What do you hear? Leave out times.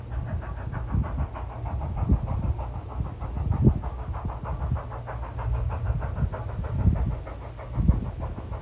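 Strasburg Rail Road No. 89, a 2-6-0 steam locomotive, working with an even, repeating chuff of exhaust and a hiss of steam over a low rumble, with irregular low thumps throughout.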